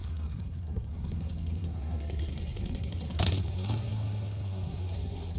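Harley-Davidson V-twin motorcycle engine running steadily at low revs close by, with a short louder burst about three seconds in.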